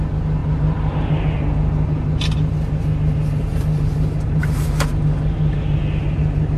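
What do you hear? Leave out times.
A 1-ton refrigerated box truck's engine idling while stopped, heard from inside the cab as a steady low hum. A few short faint clicks come through it now and then.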